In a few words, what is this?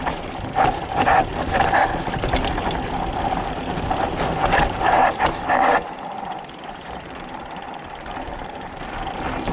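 bicycle hub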